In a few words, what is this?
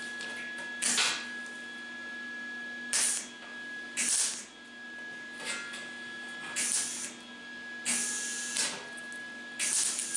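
welder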